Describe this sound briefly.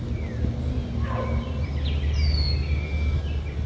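Small birds chirping and calling in the trees.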